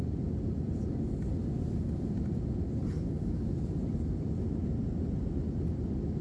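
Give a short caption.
Steady low roar of a Wizz Air Airbus A320-family jet, as heard inside the passenger cabin: engine and airflow noise while the airliner climbs out above the clouds after take-off.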